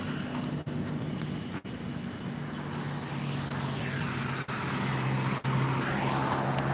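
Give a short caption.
An engine running steadily with a low hum, with rustling from the phone being handled, cut by a few brief dropouts.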